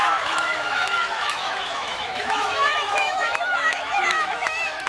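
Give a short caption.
Fight spectators shouting and yelling at once, many voices overlapping, with a few short sharp smacks scattered through.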